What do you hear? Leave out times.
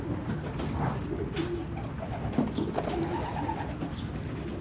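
Domestic pigeons cooing repeatedly while bathing in a shallow water tray, with scattered short splashes and wing flicks among them.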